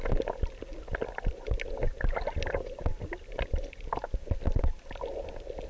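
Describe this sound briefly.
Muffled underwater sound picked up by a submerged camera: water rumbling and gurgling, with many short sharp knocks scattered throughout.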